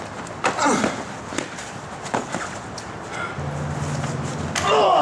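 A few sharp knocks and clanks from aluminium folding lawn chairs being handled and struck, then a short loud shout about four and a half seconds in.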